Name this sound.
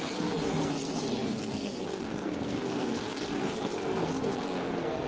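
race cars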